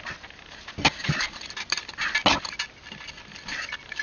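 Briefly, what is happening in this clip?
Irregular clicks, taps and knocks of a white-painted galvanised metal plant pot, used as a lampshade, and its small fittings being handled on a wooden workbench, with a few sharper knocks among them.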